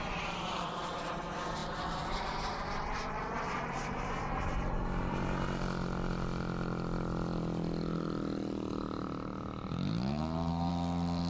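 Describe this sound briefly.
Twin-cylinder 100cc gasoline engine (DLE-100) of a large RC Super Decathlon, swinging a 28-inch propeller in flight. The pitch sweeps down as the plane flies by.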